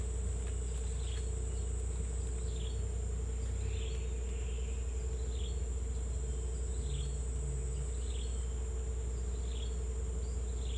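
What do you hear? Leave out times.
Forest insects droning steadily at a high pitch.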